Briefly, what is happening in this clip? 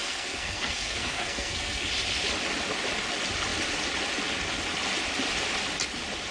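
Steady rush of water along the hull and in the wake of a 1978 Islander Bahama 30 sailboat under way, mixed with wind noise.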